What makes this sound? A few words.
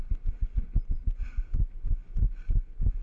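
footsteps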